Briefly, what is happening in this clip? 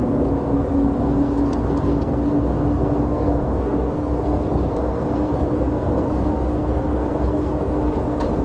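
DAF semi-truck driving on the highway, heard from the cab: a steady engine drone with a strong constant hum over road rumble.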